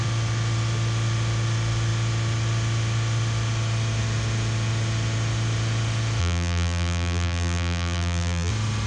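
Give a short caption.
Hyundai Sonata 2.0T's turbocharged GDI four-cylinder engine running at a raised, steady speed while aerosol intake-valve cleaner is sprayed into its intake.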